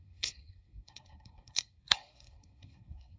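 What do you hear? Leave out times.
Aluminium beer can handled with a few sharp clicks.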